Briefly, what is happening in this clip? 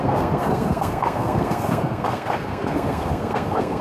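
Rangpur Express passenger coaches running at speed on the track, the steady rumble of the wheels broken by irregular clicks and clatter as they pass over rail joints.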